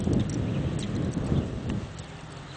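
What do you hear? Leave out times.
A sorrel and white tobiano Paint mare's hooves beating a dull, even trot rhythm on a dirt arena.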